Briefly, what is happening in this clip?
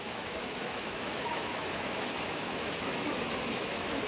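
Heavy rain falling steadily, an even hiss, with rainwater running across the paved temple floor.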